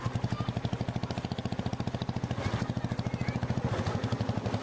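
Motorcycle engine idling with a steady, fast putter.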